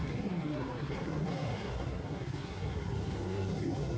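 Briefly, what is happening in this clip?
Engines of several sport motorcycles running as they ride past one after another into a corner, their overlapping engine notes shifting in pitch.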